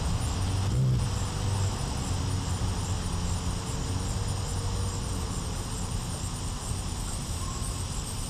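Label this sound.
hummingbird wings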